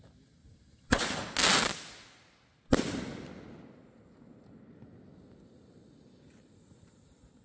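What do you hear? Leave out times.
Aerial fireworks bursting overhead.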